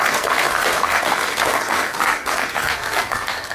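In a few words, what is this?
applause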